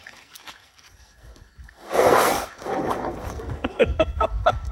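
Lake water splashing and sloshing as a man wades in off a rock ledge, with a louder rush of water about two seconds in and a run of small splashes after it.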